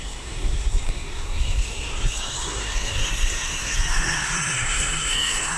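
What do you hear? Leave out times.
Electric motor and 15x8 wooden propeller of a large RC plane (Avios Grand Tundra) whining in flight, with flaps down.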